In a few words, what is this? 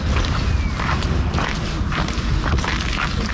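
footsteps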